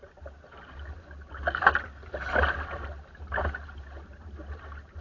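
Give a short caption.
Water rushing and slapping along the bow of a small wooden sailing dinghy under way in a chop.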